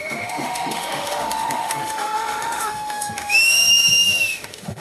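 Crowd applauding and cheering, with several overlapping long held whoops. A single high whistle blast lasting about a second cuts through near the middle.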